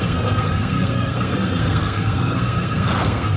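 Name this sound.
excavator engine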